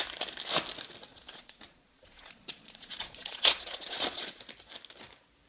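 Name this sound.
card pack wrapper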